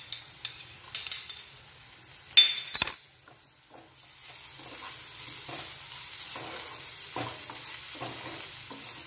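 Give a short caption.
Chopped onions frying in oil in a frying pan, a spatula scraping and knocking against the pan as they are stirred, over a hiss of sizzling. The onions are being browned slowly on low heat.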